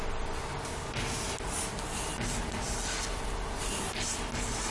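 Chalk writing numbers on a chalkboard: scratchy strokes with a few sharp clicks as the chalk strikes the board.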